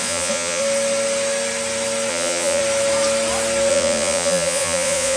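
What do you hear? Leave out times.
Upright vacuum cleaner running steadily, its hose wand working over sofa upholstery, with a steady whining hum.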